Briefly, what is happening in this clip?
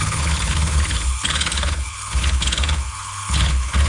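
Small electric motors in the rear axles of a Bruder John Deere 9620RX RC conversion whirring through their plastic gearboxes on a test run, after burrs that made the parts rub were filed off.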